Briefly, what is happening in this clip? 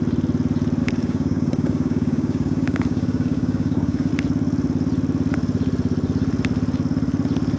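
Motorcycle engine idling steadily at a standstill, with scattered light ticks.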